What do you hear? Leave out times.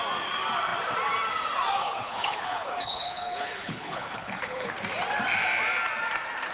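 Basketball game play in a gym: the ball bouncing on the hardwood court amid players' and spectators' voices and shouts, continuous throughout.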